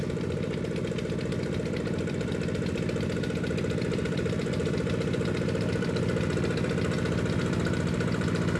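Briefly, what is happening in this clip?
Two-wheel walking tractor's single-cylinder diesel engine running steadily under load with a fast knocking beat as it tills a paddy field on cage wheels; it grows gradually louder.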